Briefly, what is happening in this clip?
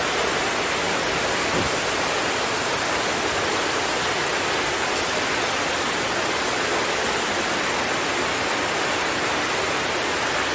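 Fountain water splashing steadily into its pool, an even hiss.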